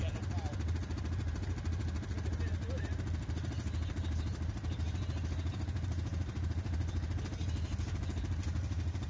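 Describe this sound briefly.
ATV engines running steadily in deep mud.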